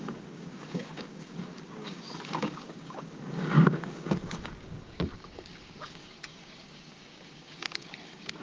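Scattered clicks and knocks aboard a small fishing boat, with one louder knock about three and a half seconds in.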